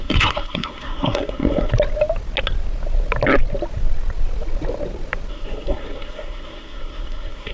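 Splashing and sharp knocks, the loudest about three seconds in, as the camera goes under the river surface, followed by muffled underwater sound.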